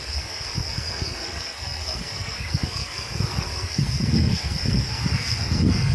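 Insects trilling steadily at a high pitch. Low thumps and rumble from someone walking with the phone grow stronger in the second half.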